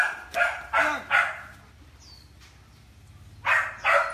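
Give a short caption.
A large black-and-tan dog barking.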